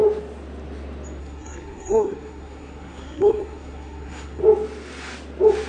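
Dog barking: five short barks spaced a second or so apart, over a steady low hum.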